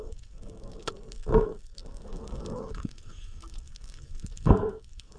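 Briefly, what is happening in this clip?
Water sloshing and gurgling.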